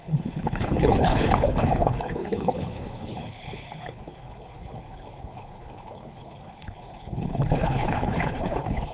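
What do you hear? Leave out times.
Scuba regulator exhaust bubbles heard underwater.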